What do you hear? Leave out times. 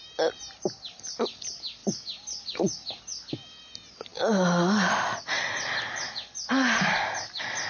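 Birds chirping in runs of quick, falling chirps over a steady high-pitched tone.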